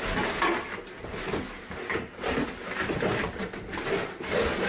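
Long cardboard shipping box being pulled and torn open by hand: irregular scraping, rustling and knocking of the cardboard flaps and sides.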